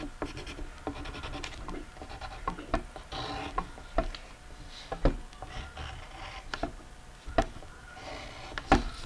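Drawing strokes on paper: a pen or pencil tip scratching and rubbing across the page in short runs, with a handful of sharp knocks as it is set down or bumps the table.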